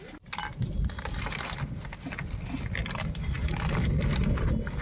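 Crinkling and rustling of a plastic nursery bag as it is handled and worked off a vinca's root ball, over a heavy low rumble that is loudest around the middle.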